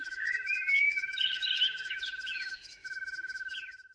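Nature ambience: insects chirping in a fast, regular pulse with birds calling over them. The sound fades and stops abruptly near the end.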